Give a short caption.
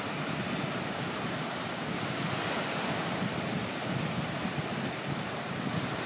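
Small waves breaking and washing up on a sandy shore, a steady rushing noise, with wind blowing across the microphone.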